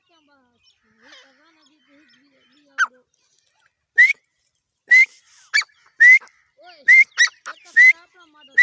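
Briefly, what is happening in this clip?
Grey francolin (teetar) calling.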